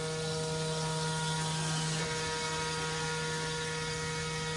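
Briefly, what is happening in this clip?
CNC glass working center's spindle running with a steady hum and whine as its tool works a glass panel under a spray of coolant water.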